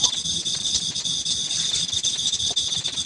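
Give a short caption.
Night insects, crickets, trilling steadily together at several high pitches.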